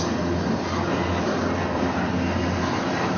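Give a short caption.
Freight train cars rolling past close by: a steady rumble of steel wheels on rail with clickety-clack over the joints and a few brief sharp high-pitched wheel sounds.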